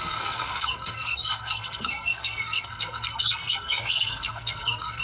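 Star projector night light's small speaker playing recorded birdsong: many short chirps from about one and a half seconds in, after two sharp clicks of its buttons about half a second in.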